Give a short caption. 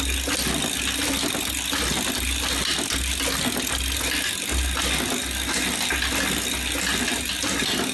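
Homemade magnet-driven linkage engine running and turning a bicycle wheel: rhythmic mechanical clacking and ticking from its swinging arms and rollers, over a low repeating thump and a steady hum.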